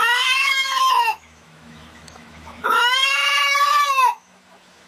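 A chicken giving two long, drawn-out calls, each about a second and a half, rising and then falling in pitch.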